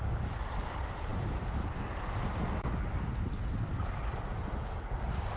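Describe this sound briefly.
Wind buffeting the microphone in a steady, loud rumble over the hiss of breaking surf.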